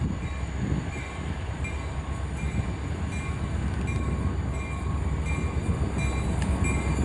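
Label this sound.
freight train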